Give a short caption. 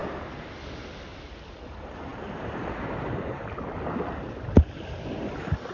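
Sea waves washing onto a sandy beach, swelling and easing, with wind buffeting the microphone.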